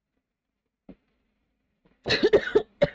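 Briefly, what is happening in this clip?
A person coughing.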